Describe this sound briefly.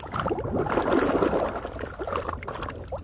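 Muddy water sloshing and splashing in a tub as a hand swishes and scrubs a toy car under the surface.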